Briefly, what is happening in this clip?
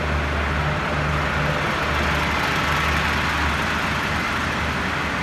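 Passenger coaches of an express train rolling past along the platform as it pulls out of the station: a steady noise of wheels on rails that swells and eases.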